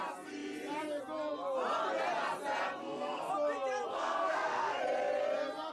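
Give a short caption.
A crowd of many voices shouting and calling out at once, loud throughout, around a ballot count.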